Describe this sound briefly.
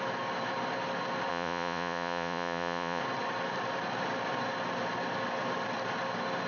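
Monarch engine lathe taking one heavy roughing cut on a 3-inch steel bar, turning it down to 2 3/4 inch.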